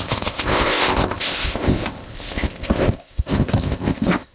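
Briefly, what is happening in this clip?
Cardboard box of books being lifted and carried: rustling and scraping of cardboard with irregular knocks and thumps.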